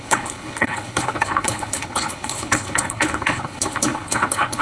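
Metal fork mashing avocado in a small ceramic bowl: irregular light clicks and taps of the tines against the bowl, several a second, with one sharper knock right at the start.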